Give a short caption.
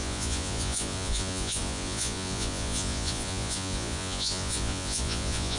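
A kitten crunching dry cat food.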